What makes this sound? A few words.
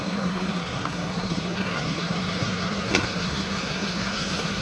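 vehicle engine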